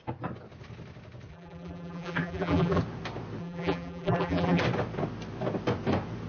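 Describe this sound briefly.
A few light taps.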